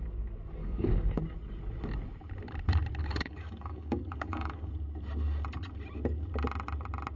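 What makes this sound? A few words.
outboard motor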